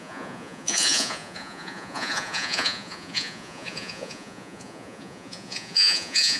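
Ice cubes clinking and rattling against a tall glass as an iced drink is stirred with a metal spoon, in several short bursts, the loudest about half a second in and again near the end.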